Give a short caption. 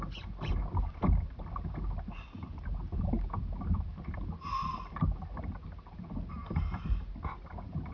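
Water lapping and sloshing against a kayak hull, an uneven low rumble that rises and falls.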